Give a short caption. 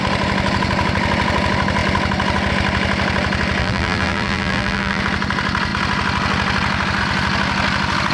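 The single-cylinder Yanmar diesel of a Quick G1000 two-wheel hand tractor running steadily under load while it ploughs wet paddy mud.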